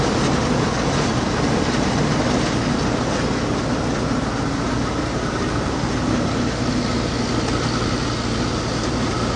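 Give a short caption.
Drilling rig machinery running loud and steady while spudding in a well, with the drill pipe turning in the rotary table.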